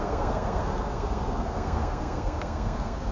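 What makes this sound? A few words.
ambient noise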